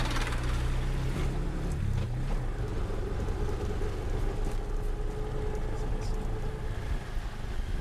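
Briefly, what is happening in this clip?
Tuk-tuk (auto-rickshaw) engine running steadily on the move, with road noise.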